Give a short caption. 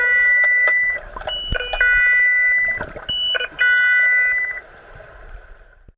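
Underwater hockey game heard from an underwater camera housing.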